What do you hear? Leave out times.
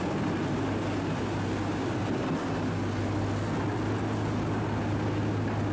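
Sinotruk HOWO dump truck's diesel engine running steadily while its hydraulic hoist slowly raises the loaded bed to tip out rock, a constant low hum with a rattling mechanical din over it.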